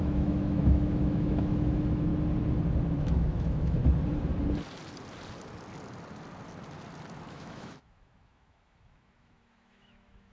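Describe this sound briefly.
Steady rain falling on forest foliage.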